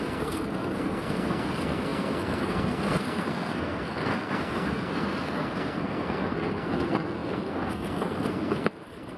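Wind buffeting the microphone of a handlebar-mounted camera, mixed with tyre noise from a mountain bike rolling along an asphalt road. The noise drops suddenly about eight and a half seconds in, then builds again.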